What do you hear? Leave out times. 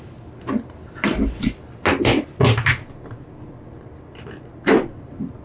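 Small magnetic balls clicking and snapping together as a sheet of them is split and folded by hand: irregular sharp clicks.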